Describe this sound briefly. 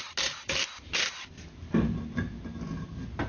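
Vehicle lift raising a Ford Transit van.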